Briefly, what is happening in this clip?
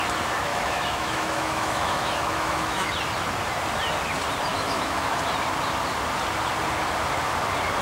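Steady outdoor background hiss with faint, scattered chirps of small birds.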